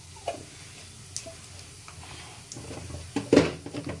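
Whole spices and asafoetida frying softly in hot oil in a kadai, stirred with a wooden spatula that taps and scrapes the pan, with one louder stroke about three and a half seconds in.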